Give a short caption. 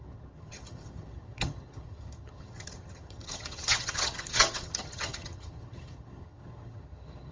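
A baseball card pack wrapper being torn open and crinkled by hand.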